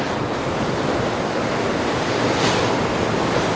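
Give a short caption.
Ocean waves surging and breaking in a steady wash, with wind buffeting the microphone.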